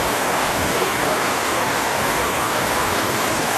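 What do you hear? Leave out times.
Steady, even rush of a creek running.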